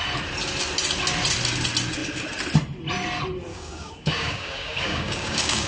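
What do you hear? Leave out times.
Automatic nut-tightening machine cycling.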